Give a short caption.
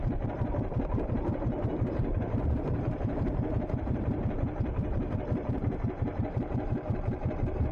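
Small fishing boat engine running steadily with a rapid, even chugging pulse.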